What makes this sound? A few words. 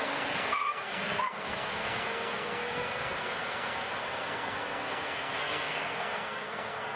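race car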